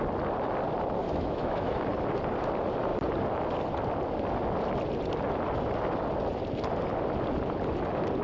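Steady wind noise buffeting the camera microphone as a sea kayak is paddled, with water swishing beneath it.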